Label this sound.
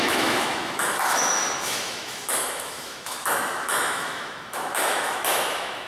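table tennis ball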